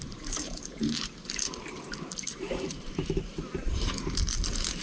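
Fishing line and a small lure handled close to the microphone as they are rigged together: soft scattered clicks, crinkles and rustles, with one sharper click about one and a half seconds in.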